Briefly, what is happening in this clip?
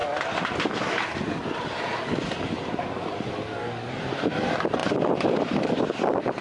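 Rally car engine revving up and down hard as the car slides through a wet gravel turn, with spray and gravel noise under it.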